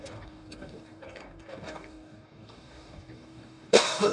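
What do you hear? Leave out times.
Timber crane loading logs onto a logging truck, with a steady hum from the running crane hydraulics.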